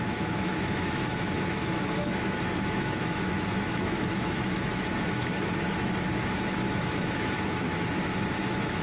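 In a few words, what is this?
room noise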